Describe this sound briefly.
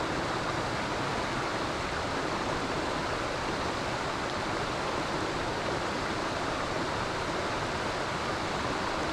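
Mountain stream babbling over rocks: a steady, even rush of water.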